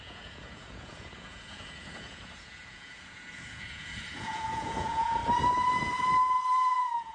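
Steam locomotive whistle blowing one long, slightly rising note of about three seconds, starting about halfway through, over the noise of the moving train.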